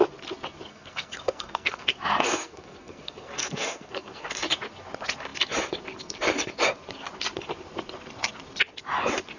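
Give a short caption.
A person eating spicy stir-fried instant noodles close to the microphone: chewing with wet smacks and irregular mouth clicks.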